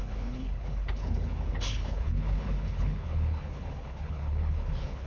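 Truck engine running inside the cab while the truck drives slowly over a rough dirt road, a steady low rumble. A few short clatters break through, the loudest about two and a half seconds in.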